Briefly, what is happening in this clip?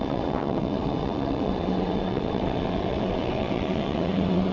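Canadian Pacific and Union Pacific SD90MAC diesel locomotives passing close by under power: a loud steady engine drone with a thin high whine over it.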